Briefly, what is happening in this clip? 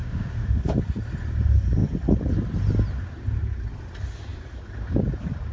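A vehicle rumbling and jolting over rough ground, with many irregular knocks and bumps over a deep, uneven rumble.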